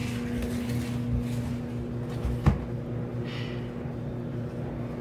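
Clothes dryer running with a steady low electric hum, with a single sharp click about halfway through.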